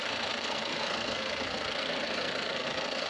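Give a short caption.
Diesel engine of a John Deere tractor fitted with a front pallet fork, running steadily close by.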